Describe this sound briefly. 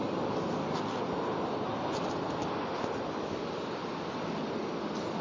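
Steady background noise, even and unbroken, with a faint thin high whine and a few faint clicks.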